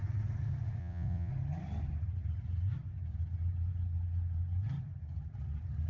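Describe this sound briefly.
Modified classic Ford Mustang engine idling loudly.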